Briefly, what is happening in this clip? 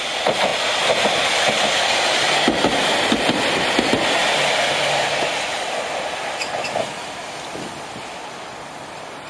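A Chikuho Electric Railroad 3000-series articulated tram approaches and passes close by on the track.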